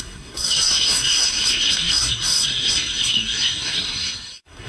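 Shoreline ambience: a low, steady rumble of wind and water with faint, high-pitched bird chirps over it. The sound cuts out for a moment near the end.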